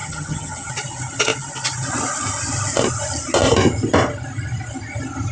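Squid and vegetables sizzling in a hot pan, with a few knocks of a wooden spatula against it. About three and a half seconds in, a glass lid clanks down onto the pan in a few loud hits, and the sizzle turns muffled under it.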